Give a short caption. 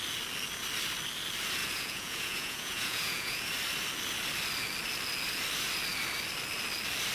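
Hand-held concrete milling machine (Betonfräse) grinding adhesive residue off a cement screed floor down to bare screed, its high motor whine wavering in pitch as it is worked over the floor.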